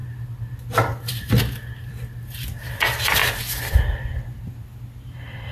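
A few light knocks and rustles of handling, from a gloved hand moving on the plastic drain pipe and bracket, over a low steady hum.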